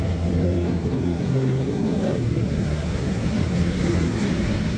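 Honda Brio's four-cylinder i-VTEC engine running, heard from the engine bay, with its pitch shifting slightly.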